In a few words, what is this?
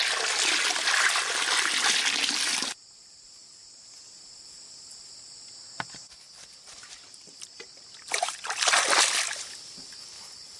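pouring water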